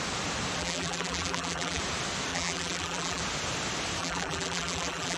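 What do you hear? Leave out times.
Steady rush of the Kuang Si Falls cascades spilling over tiered terraces of pools, an even, unbroken hiss of falling water.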